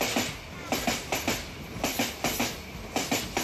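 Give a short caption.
Passenger coaches of an express hauled by a Class M11 diesel locomotive rolling past close by, with a steady clickety-clack of wheels over the rail joints in quick repeated groups.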